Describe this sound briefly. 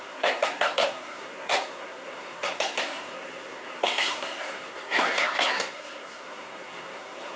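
Fingers tapping on a wooden floor to call a puppy: quick taps in short bursts of three or four, repeated half a dozen times, the last two bursts more like scrabbling pats.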